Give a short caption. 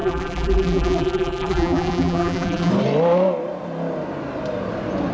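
Lamborghini Gallardo LP570-4 Superleggera's 5.2-litre V10 running steadily at low revs.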